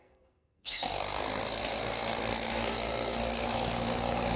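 DEWALT Atomic compact impact driver hammering a long lag screw down into a wooden beam under heavy load. A single sharp click comes just after the start, then the driver starts about half a second in and runs steadily.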